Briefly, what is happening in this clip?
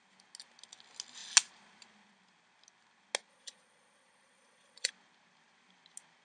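Rubber-band figure being worked with a loom hook.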